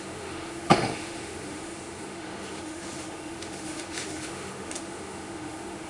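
Seeds being scooped out of a halved spaghetti squash by hand: a sharp click at the start, a louder knock about a second in, then faint scattered scrapes and clicks, over a steady low hum.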